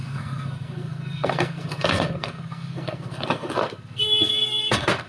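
Handling clicks and knocks as the kettle's power base, its cord and meter probes are moved about, over a steady low hum in the first half. A short beep with several tones comes about four seconds in.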